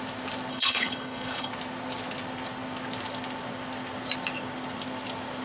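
Soup with napa cabbage simmering in a pan on a gas stove, a steady low bubbling over the burner's hiss and a steady hum. A spoon clicks against the pan once about half a second in, with a few lighter taps later.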